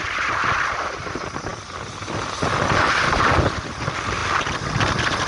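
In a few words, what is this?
motorcycle wind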